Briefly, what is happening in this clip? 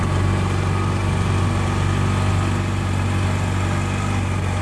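Outboard motor of a small open boat running at a steady cruising speed, an even low drone.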